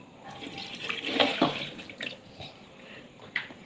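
Milk poured into a mixer-grinder jar onto Oreo biscuits, a splashing pour lasting about two seconds. A few light clicks follow.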